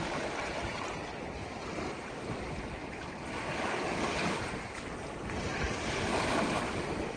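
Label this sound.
waves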